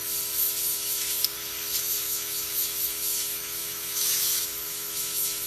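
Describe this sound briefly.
Luminess Air makeup airbrush spraying eyeshadow in several hissing bursts over the steady hum of its running compressor.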